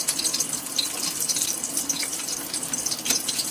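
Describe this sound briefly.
Hot oil sizzling and crackling in a frying pan as sundae (Korean blood sausage) and battered pieces shallow-fry.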